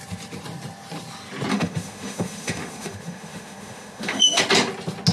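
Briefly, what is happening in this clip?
A microfiber glass cloth wiping and rubbing over a glass gas hob, with scattered soft rubs and light clicks.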